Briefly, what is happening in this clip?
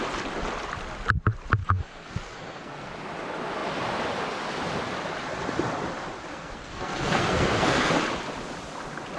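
Small waves lapping and washing up onto a sandy beach.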